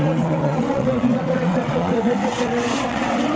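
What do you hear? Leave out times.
Two Nissan drift cars running in tandem, their engines revving up and down over and over as they slide, with tyres skidding and squealing through the drifts.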